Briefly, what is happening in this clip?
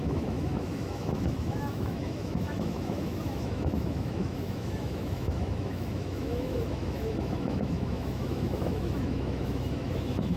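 Fireworks display heard from a distance: a continuous rolling rumble of shell bursts.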